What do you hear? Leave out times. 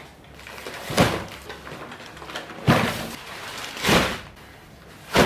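Cardboard boxes being handled and unpacked from a large shipping carton: a run of thumps and scrapes of cardboard, with five louder knocks spread over the stretch, some sharp and some a little drawn out.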